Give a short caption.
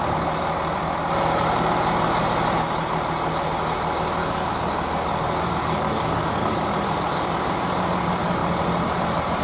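Class 158 diesel multiple unit coming into the station.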